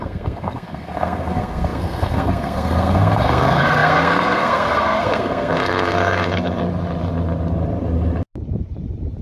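A classic Chevrolet Chevelle's engine accelerating away, its pitch rising steadily as it revs, then a shift about halfway through and a steadier pull that fades as the car goes off down the road. The sound cuts off abruptly near the end.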